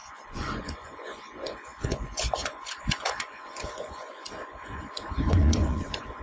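Computer keyboard keystrokes and mouse clicks, a scattered run of irregular light clicks as code is typed and edited.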